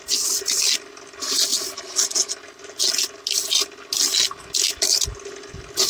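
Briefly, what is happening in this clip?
Homemade coconut grater driven by a salvaged washing-machine motor: a steady motor hum under a long run of rasping scrapes as a coconut half is pressed against the spinning grating disc.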